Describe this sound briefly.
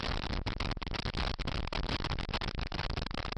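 Wind rush and buffeting over the microphone of a camera on a motorcycle ridden at speed: a loud, steady rush with constant crackling buffets.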